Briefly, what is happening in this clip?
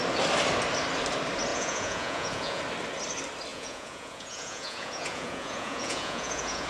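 Outdoor ambience: a steady rushing noise that swells, fades and swells again.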